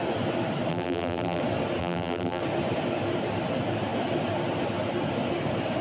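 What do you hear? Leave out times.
Aluminium melting furnace running: a steady, loud rushing noise that doesn't let up.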